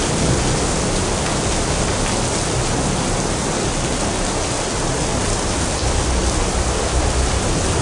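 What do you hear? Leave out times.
Steady heavy rain, a continuous rain-sound track.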